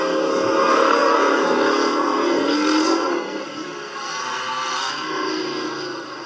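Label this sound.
truck engine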